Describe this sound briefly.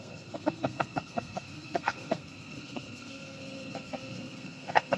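Junglefowl hen with chicks clucking.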